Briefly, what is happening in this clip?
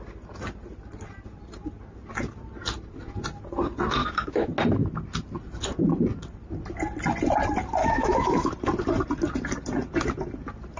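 Close-miked eating sounds: chewing, wet mouth clicks and lip smacks of a person eating rice and pork curry by hand.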